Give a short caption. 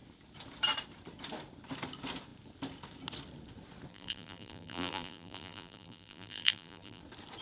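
Wood fire crackling in a small wood-burning camp stove, with irregular sharp pops and snaps over a low, steady sound of burning.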